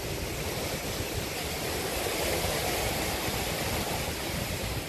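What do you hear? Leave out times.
Derecho wind blowing at hurricane force with wind-driven rain: a steady, loud, unbroken rush of noise.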